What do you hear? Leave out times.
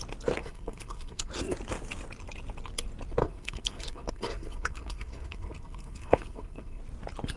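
A person biting and chewing food close to the microphone, with many short, sharp crunching clicks.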